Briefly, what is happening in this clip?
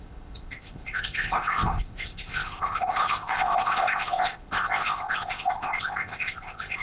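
A cat urinating into the water of a toilet bowl.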